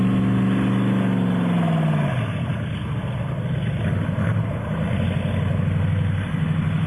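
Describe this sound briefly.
Engine revving down.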